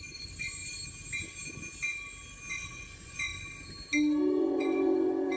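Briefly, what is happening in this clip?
NJ Transit commuter train approaching a grade crossing: the crossing bell dings steadily over the rising rumble of the train.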